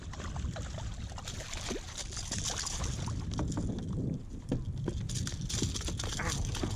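Wind buffeting the microphone of a camera on a sit-on kayak at sea, with water splashing and scattered knocks and clicks as a hooked bass is brought alongside and lifted aboard.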